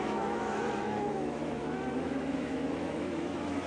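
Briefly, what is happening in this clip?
A pack of dwarf race cars running at speed on a dirt oval, several engine notes overlapping at high revs and rising and falling as the cars go through the turns and down the straights.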